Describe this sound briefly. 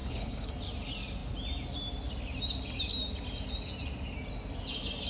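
Pet budgie chirping softly: a quick, irregular run of short high chirps and falling whistle notes, the chattering warble of a budgerigar.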